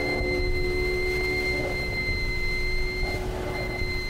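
The last chord of a piano trio (piano, violin and cello) ringing and fading away at the close of the slow first movement, one low note lingering until near the end. A faint steady high-pitched whine from the old recording runs underneath.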